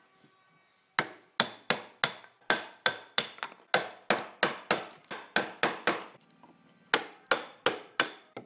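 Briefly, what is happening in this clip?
Woodworking: a steady, even power-tool noise on wood.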